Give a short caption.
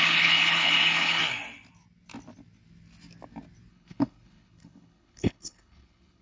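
Electric mixer grinder grinding sugar into powder in its steel jar.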